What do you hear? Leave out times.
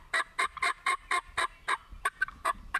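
Turkey calling.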